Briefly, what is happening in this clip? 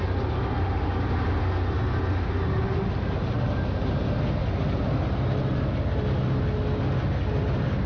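Tractor engine running steadily under load, heard from inside the cab, as it pulls a working Sipma Z224 small square baler through a hay windrow.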